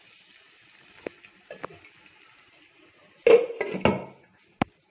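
Chicken frying in a kadai with a faint, steady sizzle, then a glass lid clattering down onto the pan with several quick knocks about three and a half seconds in, and one sharp click about a second later.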